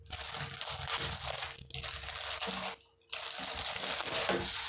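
Clear plastic wrapping crinkling as hands pull it off a folded cloth dish towel, in two stretches with a brief pause about three seconds in.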